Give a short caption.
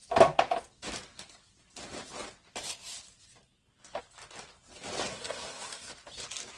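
Irregular bursts of paper and plastic crinkling and rustling, with a few sharper knocks, as parchment paper and tortillas are handled on a metal baking sheet. Quieter, scattered scraping of a spoon in a plastic bowl of ground-meat filling follows.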